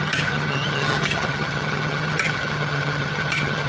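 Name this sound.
hammer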